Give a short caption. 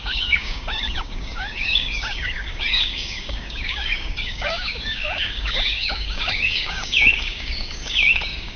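Dense, continuous chorus of many short, high bird chirps and calls.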